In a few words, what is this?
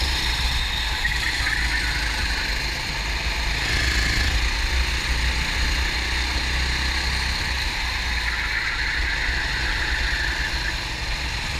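kart engine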